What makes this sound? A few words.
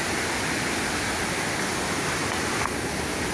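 waterfall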